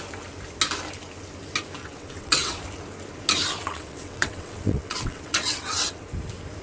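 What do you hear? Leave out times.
Metal ladle scraping and knocking against a black wok while stirring a thick pork-and-tomato stew: about ten irregular strokes over a steady low hum.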